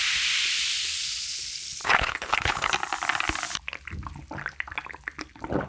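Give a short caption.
Sparkling water poured from a plastic bottle into a glass mug over ice.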